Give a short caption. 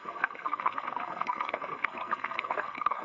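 A scuba diver breathing through a regulator, heard underwater.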